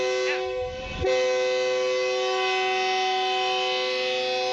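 GE U20 diesel locomotive's horn sounding close by, several tones at once: a short blast, a brief dip, then a long blast from about a second in, held steady.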